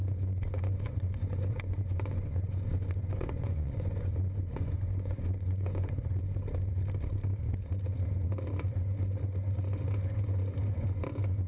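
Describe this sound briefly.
Road vibration and wind on a seat-post-mounted action camera on a moving bicycle: a steady low rumble with frequent small rattling knocks as the wheels go over bumps in the path.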